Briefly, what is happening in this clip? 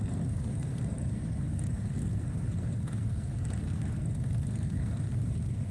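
Many large touring motorcycles riding past slowly in a column, their engines blending into a steady, loud low rumble.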